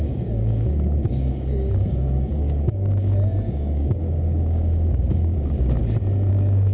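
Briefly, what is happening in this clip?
Muffled low rumble of a car's engine and road noise while driving at town speed, swelling and easing unevenly.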